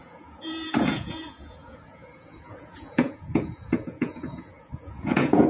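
Metal parts of a stripped TVS Star City 110 motorcycle engine crankcase being handled: a clank with a brief metallic ring about half a second in, a run of sharp clicks and knocks in the middle, and a louder clatter near the end.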